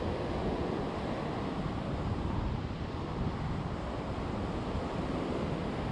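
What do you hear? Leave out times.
Ocean surf breaking and washing up a pebble beach in a steady rush, with wind buffeting the microphone.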